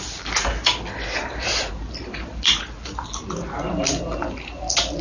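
A person chewing and biting broiler chicken, with soft wet clicks and smacks of the mouth scattered throughout.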